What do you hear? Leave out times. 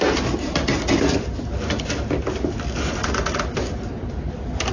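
Clicking, scraping and knocking of a perfume gift box and its fitted insert being handled as the bottle is pushed and pried out from the back.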